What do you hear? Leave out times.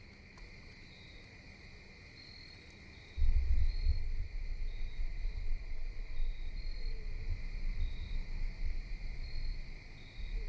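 A steady chorus of insects.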